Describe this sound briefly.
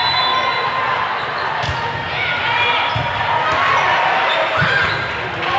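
Volleyballs being hit and bouncing on an indoor sport court, repeated thuds over a steady babble of many voices echoing in a large hall. A few brief high-pitched tones sound now and then.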